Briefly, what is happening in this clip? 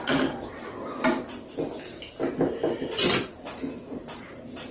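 Metal spoon clinking against ceramic bowls and plates, several sharp separate clinks, along with the mouth sounds of someone eating.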